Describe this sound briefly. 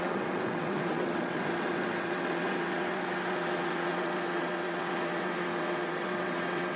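Powered parachute's engine and propeller running steadily in flight, a constant loud drone whose pitch holds level throughout.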